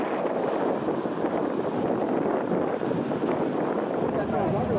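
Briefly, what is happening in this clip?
Steady rushing outdoor noise.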